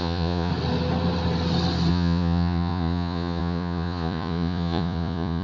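Diesel engine of a Zoomlion ZE215E crawler excavator running steadily while the machine swings and moves its boom and bucket.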